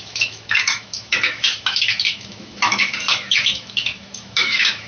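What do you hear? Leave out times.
Urad dal vadas deep-frying in hot oil in a steel kadai.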